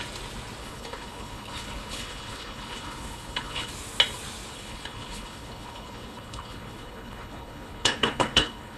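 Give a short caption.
Chicken pieces and vegetables frying in oil in a pot, a steady sizzle, while a wooden spatula stirs them, with scattered short knocks against the pot.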